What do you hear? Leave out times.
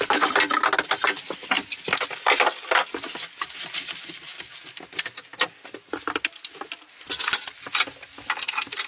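Irregular runs of clicks, knocks and light clattering from things being handled and set down on wooden shelves and a wooden tabletop, with a few short stretches of rustling noise.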